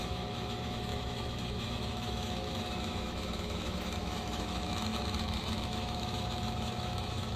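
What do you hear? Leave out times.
Old Broan ceiling bathroom exhaust fan running loudly and steadily: a low motor hum with a thin steady whine above it over the rush of air.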